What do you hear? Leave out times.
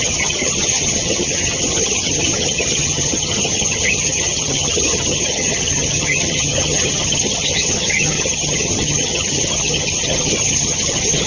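Steady outdoor rural ambience: a constant high-pitched hiss.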